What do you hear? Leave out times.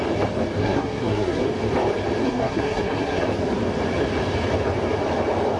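Passenger train running along the line, heard from its rear cab: a steady rumble of wheels on rails with clickety-clack over the track.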